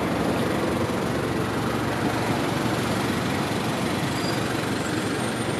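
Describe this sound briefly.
Steady low vehicle hum, like an engine running or traffic.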